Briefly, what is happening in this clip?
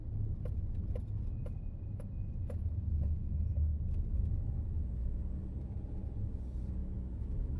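Car driving at a steady speed, heard from inside the cabin: an even low engine and road rumble.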